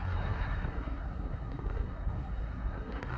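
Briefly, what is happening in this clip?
Steady low rumble of engine and road noise inside a moving car's cabin.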